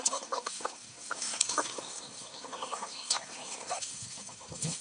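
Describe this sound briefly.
A flock of hens clucking and squawking, many short calls overlapping.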